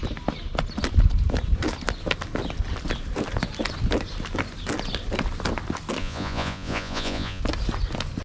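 Footsteps of several people walking briskly on a gritty road surface: quick, irregular crunching steps, several a second, with a brief low rumble a little after a second in.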